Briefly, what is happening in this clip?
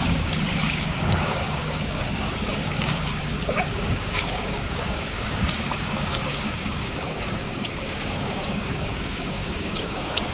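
River water swirling and trickling softly around a person wading chest-deep through the current, with a few faint ticks and splashes.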